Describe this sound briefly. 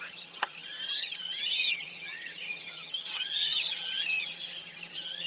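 Dawn chorus: many songbirds singing at once in dense, overlapping trills and chirps.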